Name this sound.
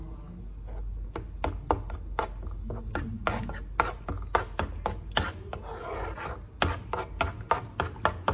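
spoon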